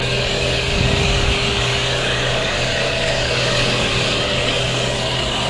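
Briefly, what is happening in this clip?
Cooling fan of a Big Dipper 7R Sharpy moving-head light running steadily after power-on, with a low hum underneath.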